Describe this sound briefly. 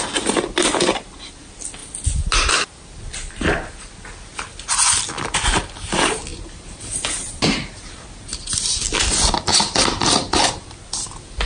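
Hands working soft modelling clay over a tray of slime: squeezing, peeling and pressing clay pieces, heard as irregular bursts of soft tearing and crackling with short pauses between them.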